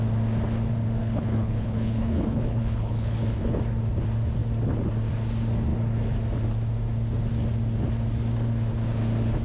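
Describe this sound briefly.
Small fishing boat's engine running at a steady speed under way, a constant low hum, over wind buffeting the microphone and the rush of the wake.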